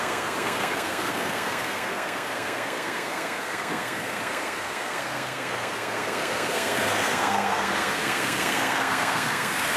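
Steady rushing of rainwater runoff flowing along a flooded street, with a car driving through the water near the end.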